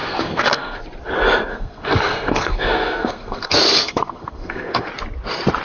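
A hiker breathing hard during a steep scramble, with short clicks and scuffs of boots and gear on rock and loose stones; one heavy breath stands out about three and a half seconds in.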